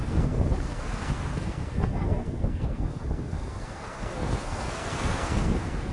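Wind buffeting the microphone with a steady low rumble, over small waves washing onto a sandy shore; the surf hiss swells twice, about a second in and again near the end.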